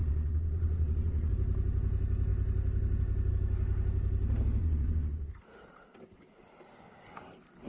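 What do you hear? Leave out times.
Adventure motorcycle engine running at low, steady revs on a rough rocky dirt track, with stones and the bike clattering over the rocks.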